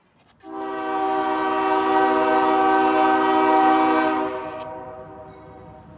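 Diesel freight locomotive sounding one long horn blast of about four seconds as it approaches. After the horn cuts off, the locomotive's engine and the train run on more quietly as it draws nearer.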